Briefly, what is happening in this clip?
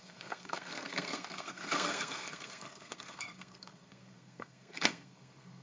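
Plastic snack pouch crinkling as its spicy strips and crumbs are shaken out into a ceramic bowl, with a few light ticks of pieces landing.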